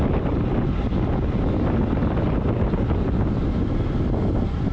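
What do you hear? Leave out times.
Loud, steady rush of wind buffeting the microphone of a road cyclist's point-of-view camera on a fast downhill, with the road bike's tyres running on asphalt underneath.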